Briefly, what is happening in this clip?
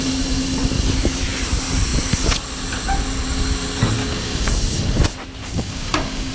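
Vari-Air pneumatic grain conveyor running loaded, its tri-lobe blower driven at about 56 to 57 hertz and 7 PSI. It makes a steady rushing hiss with a constant hum.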